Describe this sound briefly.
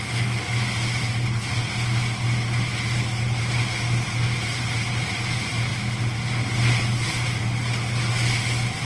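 Canal tour boat's engine running at a steady cruise, a constant low drone with a fainter higher hum above it, over the wash of water along the hull.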